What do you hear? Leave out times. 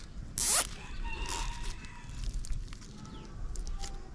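Plastic wrap rustling and crinkling under the hands while a nylon cable tie is threaded and pulled tight around it to secure a soil-packed air layer.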